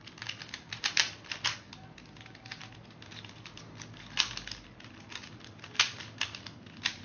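A shape-shifting 3x3 twisty puzzle cube being turned by hand as it is scrambled: a run of quick, irregular plastic clicks and clacks from its layers, a few of them sharper and louder.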